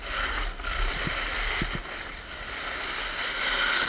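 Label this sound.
snowboard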